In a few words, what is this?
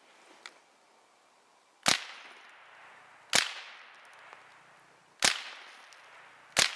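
rifle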